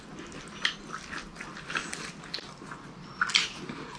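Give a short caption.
Eating sounds: chewing and biting into crispy fried chicken and corn on the cob, a steady run of small crunches and crackles.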